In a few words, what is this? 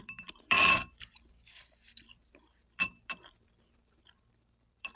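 chewing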